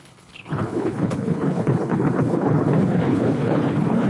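A rainstorm: heavy rain with a low rumble of thunder, starting suddenly about three-quarters of a second in and then holding steady.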